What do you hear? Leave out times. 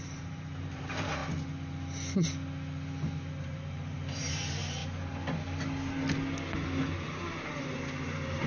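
Steady diesel engine drone from the idling truck and working Doosan excavator, with scattered metal clanks and knocks as the excavator's grapple takes scrap off a trailer.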